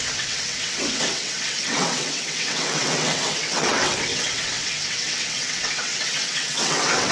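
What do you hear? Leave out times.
Kitchen work sounds: a steady hiss with scattered knocks and clinks of metal bowls and utensils.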